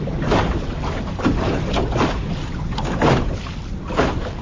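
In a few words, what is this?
boat hull waves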